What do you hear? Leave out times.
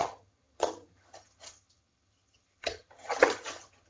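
Slime being squished and stretched by hand, making sticky clicks and pops.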